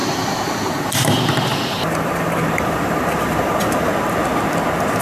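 A paper pop-up robot toy being handled: a sharp tap about a second in with a short low thud, then a few faint small clicks, over a steady background hiss.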